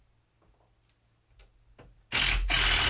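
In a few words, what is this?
drill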